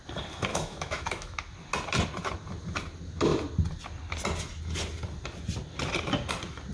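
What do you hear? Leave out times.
Irregular light clicks, taps and rustles of stiff electrical wires and plastic lever-type wire connectors being handled and pushed into a plastic electrical box.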